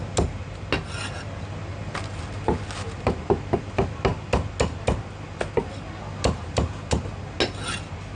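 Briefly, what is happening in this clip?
A cleaver chopping super-crispy roast pork belly on a round wooden chopping block.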